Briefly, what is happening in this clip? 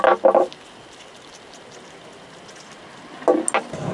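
Metal parts of a vintage Polish PWWE10 two-speed hand drill clinking, clicking and rattling as it is handled and taken apart by gloved hands. Scattered knocks and short rattles.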